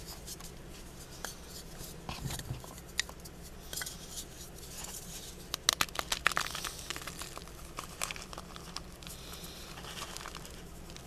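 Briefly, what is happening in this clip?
Hands crushing and crumbling reformed gym chalk blocks in a bowl of chalk powder: continuous irregular crunching and crackling, with a few sharper cracks as pieces break.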